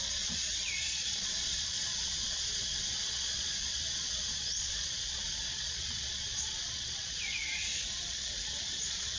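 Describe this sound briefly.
Steady high-pitched chorus of insects buzzing and trilling.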